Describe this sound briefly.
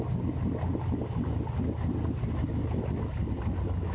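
Vehicle engine running steadily at low revs.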